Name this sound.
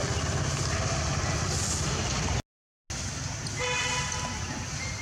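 ambience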